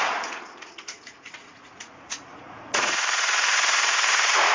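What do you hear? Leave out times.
9mm Glock 19 converted with an auto sear firing full-auto at a cyclic rate of about 1,200 rounds a minute.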